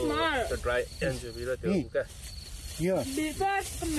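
Crickets chirping in the background under people's voices, which come in short bursts of talk and exclamation.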